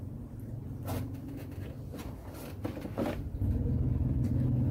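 A few light clicks and knocks of dishes during a meal, then a steady low rumble sets in about three and a half seconds in and continues.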